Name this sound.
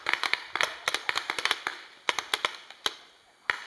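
paintball marker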